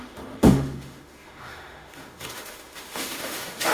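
A single loud thump about half a second in as the emptied cardboard box is set down. Near the end, foam packing blocks squeak and rub as the top block is lifted off the miner.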